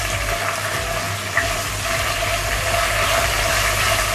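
Hot oil sizzling steadily in a nonstick pan as curry leaves, green chillies, garlic, cashews and dals fry in it and are stirred with a silicone spatula, with one light tap about one and a half seconds in.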